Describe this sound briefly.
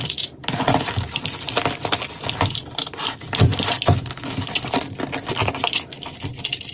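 Packaging being torn open and crumpled by hand.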